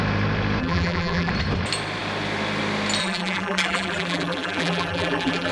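Wood-Mizer LT70 portable sawmill's engine running steadily, with a few light clicks about three to four seconds in.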